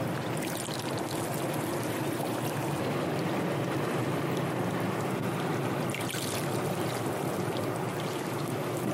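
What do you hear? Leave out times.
Sea water washing and trickling among shore rocks and tide pools, a steady wash with a few faint short splashes.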